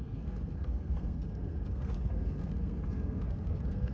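Airbus A320 cabin during touchdown and rollout: a loud, steady low rumble of engines and airflow that grows louder about a second in, with light rattles near the end.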